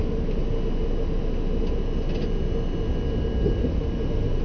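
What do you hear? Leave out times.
R32 subway train running at speed: a steady, loud rumble of wheels and motors on the track.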